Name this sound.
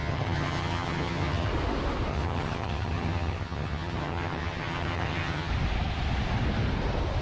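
ocean waves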